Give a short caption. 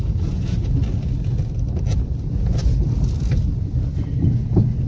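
Car driving slowly over a rough dirt track, heard from inside the cabin: a steady low rumble of engine and tyres.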